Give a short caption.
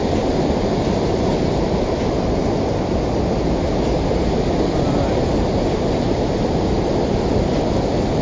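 Water pouring over a concrete dam spillway: a steady, heavy rush of falling and churning water, with most of its weight low down.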